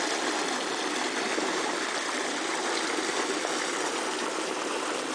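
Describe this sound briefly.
Water running and splashing steadily into concrete koi ponds from inlet pipes, a continuous rushing.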